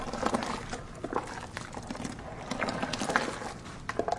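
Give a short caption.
Hot sulfur mixture being scooped with a plastic ladle and poured back over the inside wall of a plastic tub: irregular splashing and trickling with occasional knocks of the ladle against the tub. The liquid washes stuck sulfur down off the tub wall so that it melts.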